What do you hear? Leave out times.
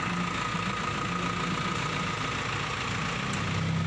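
Fire truck's diesel engine idling steadily, heard from inside the cab, with a thin steady whine over the low rumble.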